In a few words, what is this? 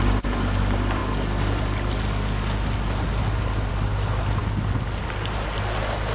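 outboard motor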